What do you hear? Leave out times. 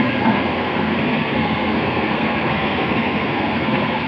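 Tata Hitachi tracked excavator running under load as it climbs onto a flatbed trailer.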